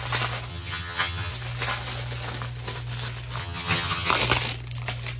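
Small plastic bags of diamond-painting drills crinkling and rustling as they are handled, with a louder stretch of rustling about four seconds in.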